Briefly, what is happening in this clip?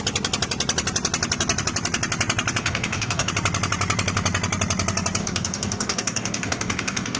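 Engine of a wooden river boat running steadily with a rapid, even putter, fading a little as the boat moves off.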